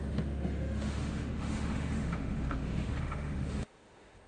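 A vehicle engine running steadily with a low, even hum, cutting off suddenly about four seconds in; faint wind noise follows.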